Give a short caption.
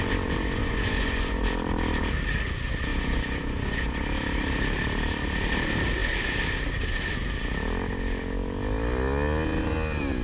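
Single-cylinder four-stroke dual-sport motorcycle engine running as the bike rides through sand.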